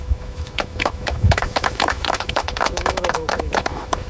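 A small group of people clapping: separate, irregular hand claps that start about a second in and stop just before the end.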